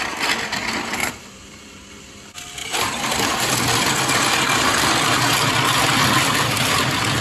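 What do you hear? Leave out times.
Plarail battery-powered toy train running on plastic track: a steady motor and gear whir with small clicks from the wheels and track joints.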